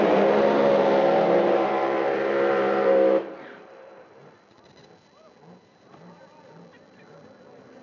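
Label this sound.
race car engine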